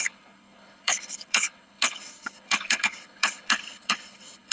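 Chalk writing on a blackboard: irregular sharp taps and short scratches as letters are formed, about two or three a second, over a faint steady hum.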